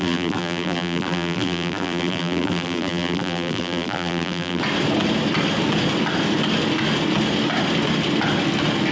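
Treadmill running under a jogger: the belt and motor hum steadily while footfalls strike the deck at an even pace of about three a second.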